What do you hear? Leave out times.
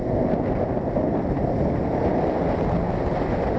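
Heavy wind rush on the camera microphone over a Suzuki GSX-R sport motorcycle's engine on the move, the engine note shifting up and down in pitch as the throttle changes through the bends.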